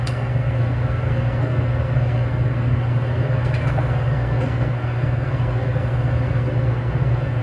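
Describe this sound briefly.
Steady low rumble of a gas stove burner heating a lidded aluminium saucepan, with a few sharp ticks scattered through it.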